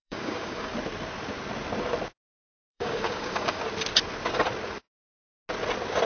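Coloured pencil scribbling rapidly on a bare wood panel, a dry scratching with occasional sharp ticks as the tip strikes the board. It comes in short stretches of about two seconds, each cut off abruptly by a moment of dead silence.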